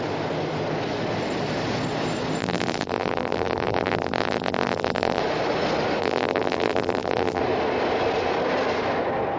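A Peter Witt-type streetcar rolling past on street rails, its wheels and running gear rumbling steadily. The sound breaks off for an instant about three seconds in.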